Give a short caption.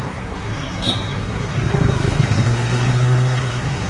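Street traffic: a steady hum of passing motorbikes and cars.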